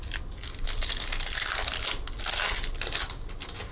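Foil wrapper of a basketball trading-card pack being torn open by hand, rustling in a run of short bursts from about a second in until about three seconds in.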